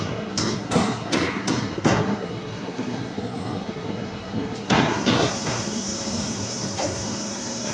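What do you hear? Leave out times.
Rotary bottle filling and capping machine running.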